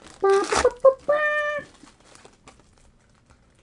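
Foil trading-card pack wrapper being torn open and crinkled: a short sharp rip less than a second in, then faint rustling of the foil and cards.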